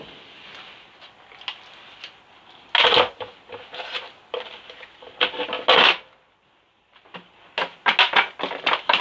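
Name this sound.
metal mould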